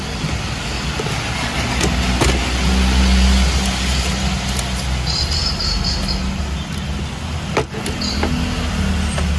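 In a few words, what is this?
car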